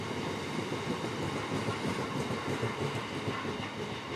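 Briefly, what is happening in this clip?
A long freight train of loaded box wagons rolls past: a heavy rumble and clatter of wheels on the rails that fades steadily as the train draws away.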